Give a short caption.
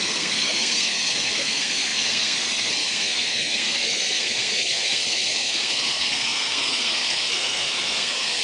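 Falling water from a small waterfall running low in dry weather: a steady, even hiss.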